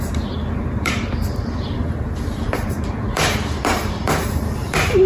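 Small plastic toy stamp tapped onto paper on a table again and again: about seven sharp taps, coming faster in the second half, the loudest about three seconds in.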